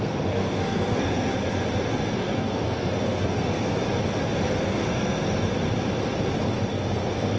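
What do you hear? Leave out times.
Steady in-cockpit noise of an A-10 in flight, a constant rush of airflow and jet-engine noise with a few faint steady whining tones through it.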